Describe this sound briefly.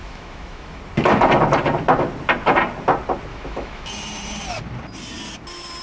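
Wooden roof slats being handled.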